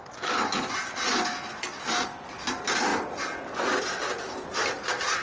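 Gloved hands hauling hard on a rope to tip over a stiff breakdown light pole: a series of short rubbing, scraping strokes, about one a second.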